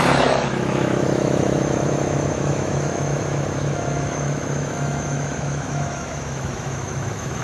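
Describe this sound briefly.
Low, steady diesel drone from a GE diesel-electric locomotive hauling the train away.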